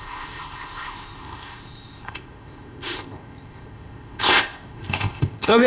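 Hex driver turning the small screw that secures the rear drive cup's pin on a Traxxas Sledge differential output: a steady scraping for about two seconds, then a few short rattles and clicks of metal parts being handled, the loudest about three-quarters of the way through.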